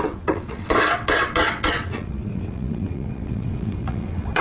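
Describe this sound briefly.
Hand file rasping over the edge of a small steel plate.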